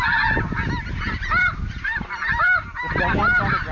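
Geese calling: a dense, steady chorus of short, high, arching honks, many overlapping. Wind rumbles on the microphone underneath.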